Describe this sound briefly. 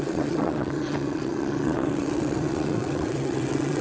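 Small ATV engine running steadily at an even speed.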